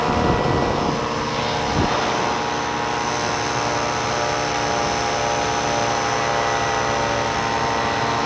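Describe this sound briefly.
Tandem paramotor engine and propeller running steadily in flight.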